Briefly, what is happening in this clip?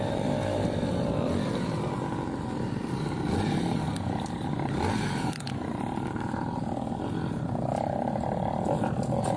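Dirt bike engine running under load on a rough trail. Its note rises and falls as the throttle is worked.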